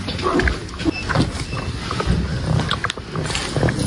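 Handling noise from a phone microphone being carried: rustling and rubbing against clothing and a bag, with irregular small knocks and clicks.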